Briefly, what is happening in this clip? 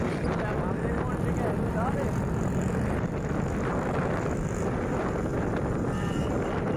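A motor engine running steadily and loudly, with wind noise on the microphone; voices call out a few times over it.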